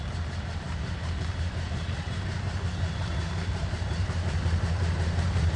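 Diesel locomotive's engine running with a steady low hum, slowly growing louder as the train draws nearer.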